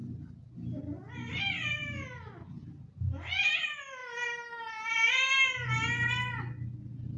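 A cat gives two drawn-out, yowling meows while two cats play-fight. The first falls in pitch; the second, longer one wavers up and down. A low steady hum runs beneath.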